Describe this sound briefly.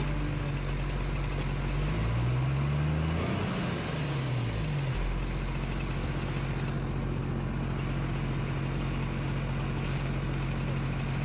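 Crawler machine's diesel engine idling steadily.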